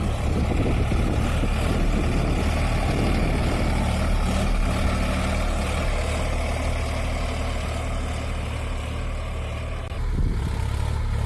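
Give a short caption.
Solis 5015 4WD tractor's three-cylinder diesel engine running under load as it pulls a cultivator through the soil.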